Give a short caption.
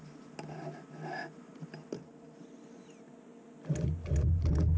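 Longarm quilting machine handled and moved on its frame.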